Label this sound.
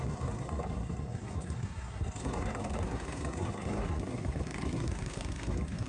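tractor engine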